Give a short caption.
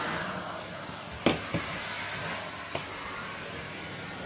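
Numatic Henry canister vacuum cleaner running steadily as its wand sucks up crumbs from a wooden floor. Occasional sharp clicks sound through it.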